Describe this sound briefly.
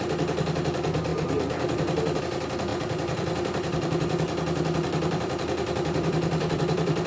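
CNY E900 computerised embroidery machine stitching a design: a steady, rapid clatter of the needle, with a low hum that comes and goes as the hoop is moved.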